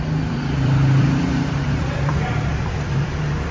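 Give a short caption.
Steady low electrical hum of an induction cooktop heating a frying pan.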